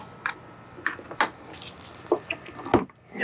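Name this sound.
hand tools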